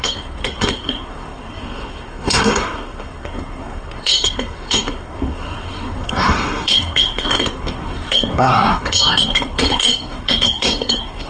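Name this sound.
wrench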